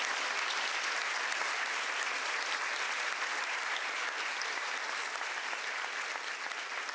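Audience applauding, a steady clapping of many hands that eases slightly near the end.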